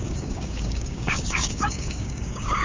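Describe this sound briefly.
Ducks and a goose pecking and tearing at napa cabbage leaves, their bills snapping and crunching on the leaves in scattered sharp clicks.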